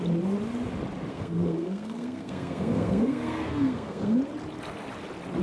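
Johnson two-stroke outboard motor revving up and falling back again and again, the throttle pumped about once a second as the speedboat bunny-hops.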